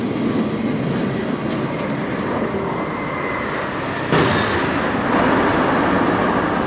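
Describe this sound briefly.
1930s vintage tramcar running along street rails: a steady rumble and rattle of the car with wheels clacking over the track.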